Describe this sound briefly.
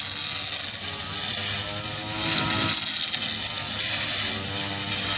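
Two-stroke brush cutter engine running at high revs, its pitch rising and falling as the throttle is worked.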